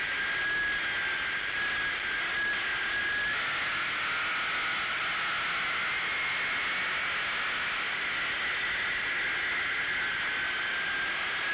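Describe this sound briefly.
Dirt-track sportsman race car's engine running hard under the in-car microphone, loud and continuous, its pitch rising and falling in slow repeated swells as the car laps the oval.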